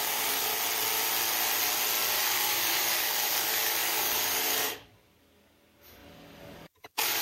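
Jigsaw running and cutting a finger-joint slot into the end of an ash board. It runs steadily for about five seconds, stops suddenly, and then gives one short burst near the end.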